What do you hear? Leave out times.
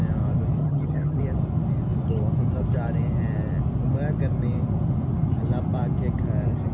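Steady low rumble of airliner cabin noise from the engines and airflow, with a man talking over it.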